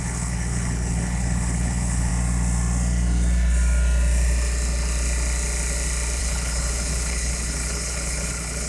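Blueline Orion 100 rotary vane vacuum pump and its electric motor running steadily, a low hum with a hiss above it. The pump is holding a deep vacuum of about 9×10⁻³ mbar. The sound swells slightly and is loudest around three to four seconds in, then eases back.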